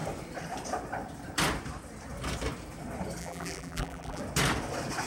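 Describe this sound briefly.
Bowling alley din: a steady low rumble broken by three sharp clattering knocks of balls and pins on the lanes.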